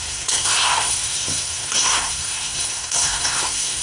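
Pieces of khaman dhokla being tossed with a metal utensil in a metal pan of hot oil tempered with mustard seeds and chilies. The oil keeps up a steady sizzle, and the utensil strikes the pan three times.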